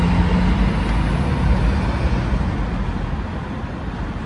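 A fire-service truck's diesel engine running as it drives past, a steady low drone that slowly fades over the second half.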